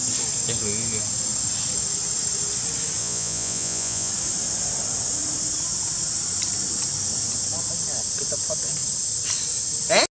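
A steady, high-pitched chorus of insects droning without pause. Near the end comes a brief, loud rising squeal, and the sound then cuts out.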